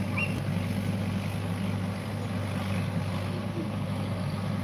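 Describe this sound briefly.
Mahindra tractor's diesel engine running steadily while pulling a cultivator through the field.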